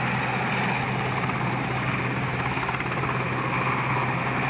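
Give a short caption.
Westland Sea King search-and-rescue helicopter hovering, its rotor and twin turboshaft engines making a loud, steady din with a high whine.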